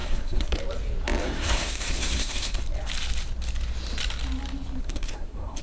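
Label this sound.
paper ball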